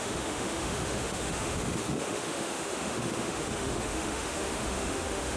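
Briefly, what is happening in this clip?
Small waterfall spilling over a rock ledge into a shallow creek: a steady, even rush of falling water.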